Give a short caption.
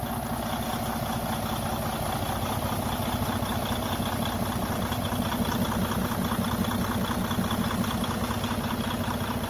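Detroit DD15 inline-six diesel engine idling steadily just after a start. This is an engine that the owner diagnoses with high blow-by pressure from a compression leak past damaged piston rings.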